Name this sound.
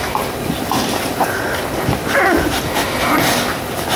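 puppy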